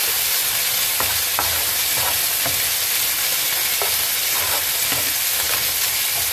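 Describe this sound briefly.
Thick sour-cream and onion sauce sizzling steadily in a nonstick frying pan as a wooden spatula stirs it, with scattered light scrapes and taps of the spatula against the pan.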